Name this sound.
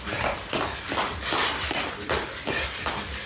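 footsteps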